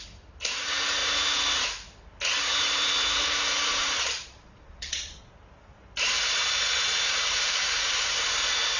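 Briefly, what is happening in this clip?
Yakee 18V brushless cordless 1/2-inch impact wrench triggered again and again while spinning free, its motor whirring with a high whine.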